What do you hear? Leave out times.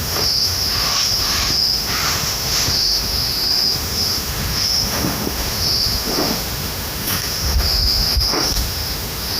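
Insects chirping faintly in short, high-pitched bursts that come and go, with a few soft knocks and rustles from footsteps and a backpack being set down and handled.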